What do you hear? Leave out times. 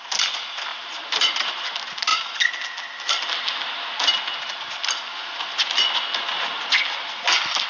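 Badminton shuttlecock struck by rackets in a series of sharp, irregular cracks during a rally, with short squeaks of shoes on the court floor.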